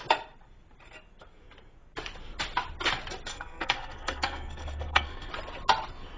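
Steel electrical box knockout being struck with a hammer on a screwdriver: a few sharp metal taps, a short pause, then a run of quick light metallic clicks as the knockout slug is worked loose.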